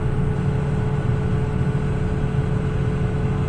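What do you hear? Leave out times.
Excavator's diesel engine running steadily, heard from inside the operator's cab as a constant low hum with a steady higher tone over it.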